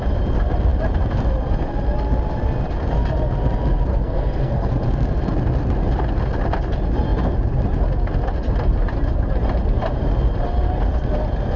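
Loud in-cabin noise of a Mitsubishi Lancer Evolution IX rally car at speed on gravel: the turbocharged four-cylinder engine under load, its pitch gliding up and down as the driver works through the gears, over the constant rush of tyres on loose gravel with scattered clicks of stones striking the underbody.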